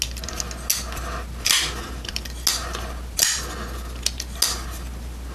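Arcform Theory frame-lock folding knife flicked open and shut over and over: a sharp click about once a second as the blade snaps into place on its steel lock bar insert, with fainter ticks between. The openings alternate between thumb-stud deployment and reverse flick, which sound different.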